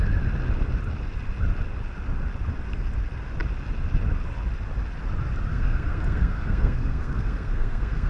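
Wind buffeting the microphone outdoors: an uneven low rumble that goes on throughout, with a fainter steady hiss above it.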